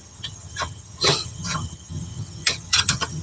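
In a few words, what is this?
hand tools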